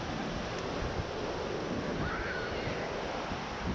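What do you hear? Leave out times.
Ocean surf washing steadily onto a sandy beach, with wind buffeting the microphone.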